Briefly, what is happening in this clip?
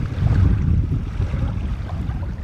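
Wind buffeting the microphone outdoors: a gusty low rumble that rises and falls.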